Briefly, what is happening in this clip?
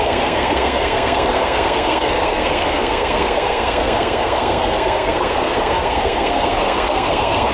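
Stream water rushing steadily over a low weir, a continuous even rush with no breaks.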